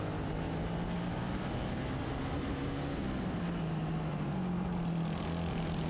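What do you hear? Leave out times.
Sodikart RX250 rental kart engine heard on board at racing pace.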